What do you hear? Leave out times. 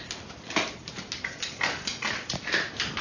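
A dog's claws clicking and tapping irregularly on a hard floor as it walks about, faint.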